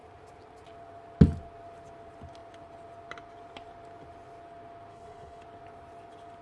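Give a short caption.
Small clicks and knocks of plastic motor and switch parts and a screwdriver being handled on a workbench.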